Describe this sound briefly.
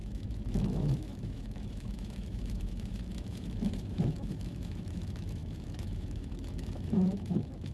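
Car driving in heavy rain: steady rain and wet-road noise inside the cabin.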